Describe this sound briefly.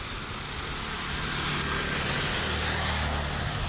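Road traffic going by on a city street: cars, motorbikes and pickup-truck taxis, with a steady low rumble and a few short knocks.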